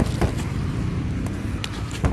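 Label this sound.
clicks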